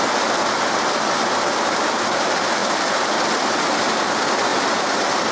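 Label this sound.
rain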